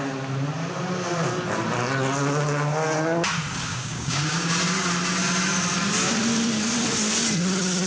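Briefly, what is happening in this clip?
Rally cars' engines revving hard through the gears on gravel stages, the pitch climbing and falling back with each gear change, over the hiss of tyres on loose gravel. The sound changes abruptly several times as one car's pass gives way to another.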